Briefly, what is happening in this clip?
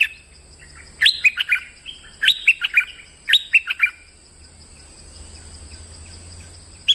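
Stripe-throated bulbul singing short phrases of quick, bubbling notes.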